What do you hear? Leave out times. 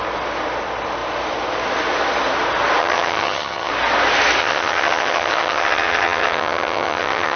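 Ocean drum tilted back and forth.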